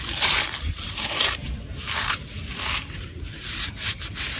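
Eggshells being crushed and crumbled between the hands: a run of dry crackling crunches as the shells break into small flakes.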